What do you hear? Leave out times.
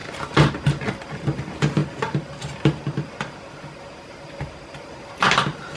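Light, scattered clicks and taps of a plastic soap dispenser housing being handled and turned.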